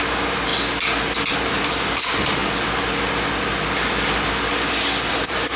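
A few light clicks and taps of a hand screwdriver and the plastic switch housing as the handlebar control pod is screwed back together, over a steady background hum.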